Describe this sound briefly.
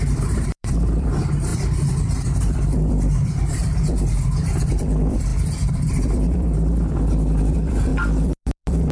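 A nitrous-equipped classic car's engine running, heard from inside the cabin and distorted in the recording.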